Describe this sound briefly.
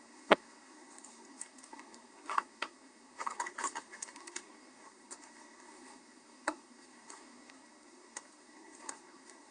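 Sparse light clicks and taps of hand-soldering work on a thin aluminium LED channel.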